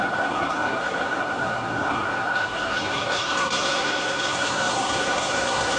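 Sound and light installation running: a steady mechanical drone with a high held tone. More hiss and a few faint clicks join in about halfway through.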